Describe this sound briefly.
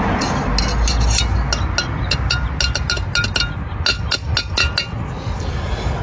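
A brazing rod poking and scraping inside a Trane gas furnace burner to clear out a stuck spider web. It makes a run of quick, ringing metal taps and clicks.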